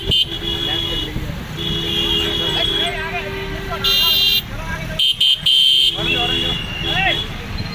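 Vehicle horns honking in a string of toots about a second long, two of them louder near the middle, over the voices of people calling out.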